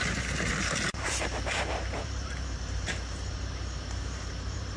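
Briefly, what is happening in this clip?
Rustling and sharp knocks from the camera being handled against the leaves.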